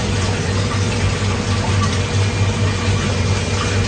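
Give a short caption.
Steady running water with a low, constant machine hum.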